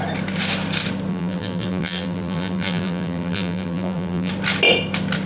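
Steel chain links clinking as the chain is handled, in a few separate sharp metal clinks with a bright ring, over a steady low hum.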